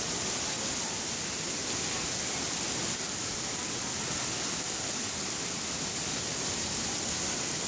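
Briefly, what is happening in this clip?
Steady rush of water pouring down an open water slide's flume into its runout.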